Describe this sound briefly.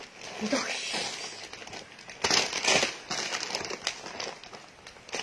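Plastic garment bags crinkling and rustling in uneven bursts as they are handled on a table.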